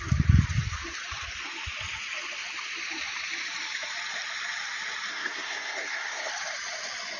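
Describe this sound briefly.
Water of a small natural spring running out from under a rock overhang and splashing into a pool: a steady rushing hiss.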